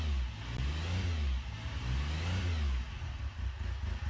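Motorcycle engine revved up and down in repeated blips, then running unevenly near the end.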